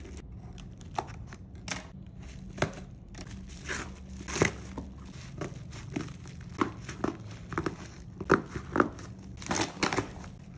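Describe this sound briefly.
A cardboard shipping box being opened by hand: packing tape cut with scissors and cardboard flaps torn and crinkled, in irregular rustles and sharp clicks.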